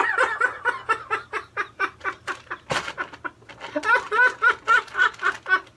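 Laughter in quick repeated bursts, pausing briefly about halfway, with a single sharp click about three seconds in.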